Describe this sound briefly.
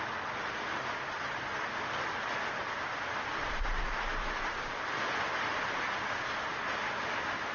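Rain falling steadily, a dense even hiss of many drops.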